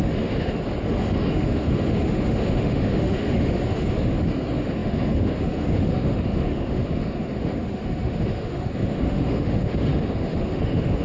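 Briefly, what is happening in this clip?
Wind buffeting a bicycle-mounted camera's microphone during a downhill road descent, a steady low rumble with no pauses.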